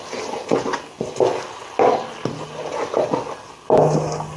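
Wooden spatula knocking and scraping against a metal wok while stirring onion paste frying in oil: soft, irregular taps, a couple a second, the loudest near the end.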